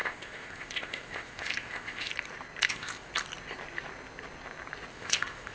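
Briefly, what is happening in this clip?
Close-miked chewing and crunching of crisp fried aloo samosa pastry: irregular sharp crackles throughout.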